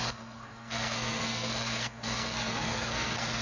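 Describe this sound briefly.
Steady sizzling hiss of chorizo frying in a skillet, with a faint low electrical hum underneath.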